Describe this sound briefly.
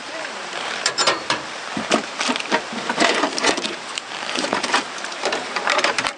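Hard objects being handled: irregular clinks, clicks and clatters over a steady background hiss.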